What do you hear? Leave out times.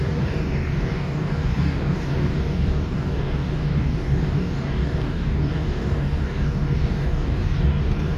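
Boeing 787-8 cabin noise while taxiing, heard from inside the cabin: a steady low engine rumble and air rush with a constant humming note, unchanging in level.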